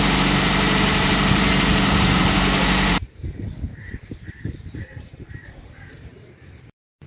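A loud, steady engine drone that cuts off abruptly a little over two and a half seconds in. Then it is much quieter: soft irregular knocks and about five faint crow caws in a row.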